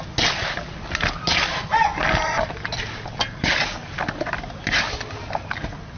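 A rooster crowing once, from about one and a half to two and a half seconds in. Under it are several sharp knocks and a rustle from hands working enoki mushrooms through flour in a metal basin.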